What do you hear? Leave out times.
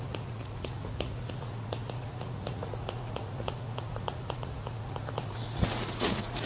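Stylus tapping and scratching on a tablet's glass screen during handwriting: a run of light, irregular ticks.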